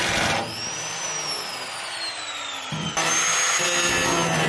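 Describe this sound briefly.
Angle grinder with a metal cut-off disc cutting through the sheet-steel floorpan of a Mazda Miata, in two long stretches. Between them the grinder is briefly off the metal and its whine falls steadily in pitch as the disc winds down.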